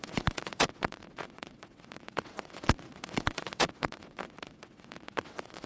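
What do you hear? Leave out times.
Crackle like an old record's surface noise.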